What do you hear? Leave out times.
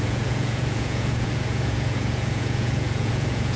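Steady low mechanical hum, like a motor or ventilation unit running in the room, with no clear clicks or knocks over it.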